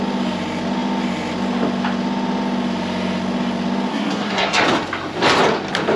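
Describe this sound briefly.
Kubota U-35-4 mini excavator's diesel engine running steadily under work. Several loud crashes and cracks come at irregular intervals as it breaks up an old wooden shed.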